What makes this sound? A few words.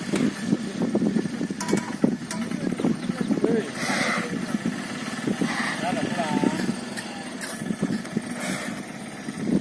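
motor vehicle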